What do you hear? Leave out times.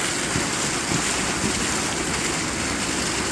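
Water jet splashing into a pond.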